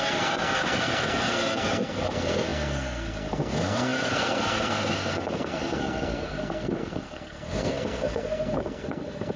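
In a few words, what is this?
car exhaust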